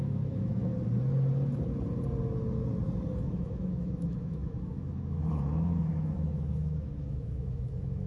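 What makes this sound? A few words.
car engine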